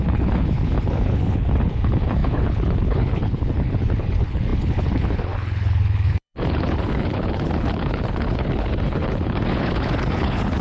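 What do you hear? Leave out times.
Royal Enfield Himalayan's single-cylinder engine running steadily as the motorcycle is ridden.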